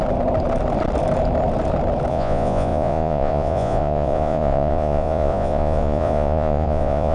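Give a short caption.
Volvo 8900LE city bus under way, its engine and road noise running steadily with a constant hum a little above middle pitch.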